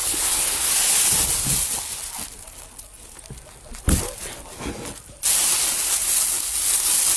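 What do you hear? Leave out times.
Thin plastic bags rustling and crinkling as they are handled and opened, in two long spells, with a single sharp knock between them.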